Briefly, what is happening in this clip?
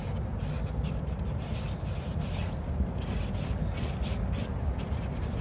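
A paintbrush scrubbing paint onto paper in a quick, irregular run of strokes, each one a short scratch.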